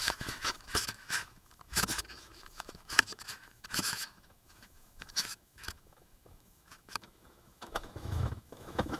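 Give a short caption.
Handling noise from a dashcam being adjusted on its windscreen mount: rustling scrapes, clicks and a few dull knocks close to the microphone.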